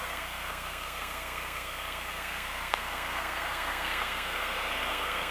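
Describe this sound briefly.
Cessna 172's piston engine idling steadily, heard from the cabin.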